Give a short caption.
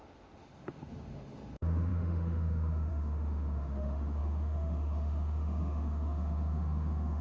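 Heavy diesel dump truck engines running with a steady low drone.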